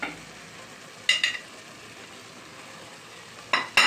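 Wooden spoon and ceramic plate knocking sharply in three quick pairs, the loudest near the end, as diced tomato is scraped and tapped off into the pot. Under the knocks, the pot's contents sizzle faintly and steadily.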